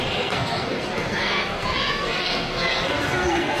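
Gym sound from the court during a basketball game: a basketball bouncing on the hardwood floor a few times early on, with faint high-pitched calls from the players over a low hall murmur.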